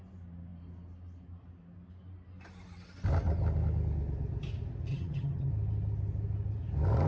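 Chevrolet Silverado 6.2-litre V8 running through a muffler-delete exhaust with the resonators left in. It idles with a deep, steady note, suddenly gets much louder about three seconds in, and revs briefly near the end.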